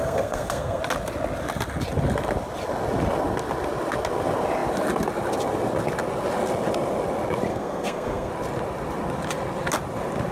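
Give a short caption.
Skateboard wheels rolling on concrete with a steady rumble, broken by many sharp clacks of the board striking the ground during flatground tricks.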